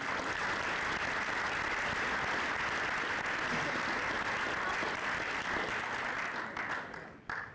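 Audience applauding, steady clapping that dies away about six and a half seconds in, followed shortly by a brief sharp noise.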